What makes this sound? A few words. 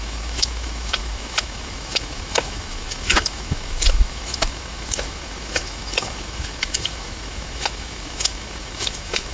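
reed block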